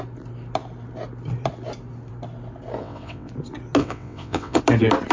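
Light, scattered clicks and taps of a plastic blender jar and plastic cups being handled while a thick smoothie is poured, growing busier near the end, over a steady low hum.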